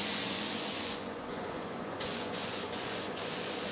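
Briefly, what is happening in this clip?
Gravity-feed paint spray gun hissing as black base coat is sprayed onto small parts, in long passes broken again and again by short gaps where the trigger is let off.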